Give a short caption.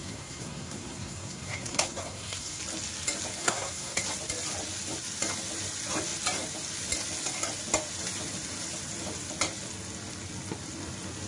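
Sliced onion and garlic sizzling in soybean oil in a kadai, with a steady hiss. A spatula scrapes and clicks against the pan as it is stirred.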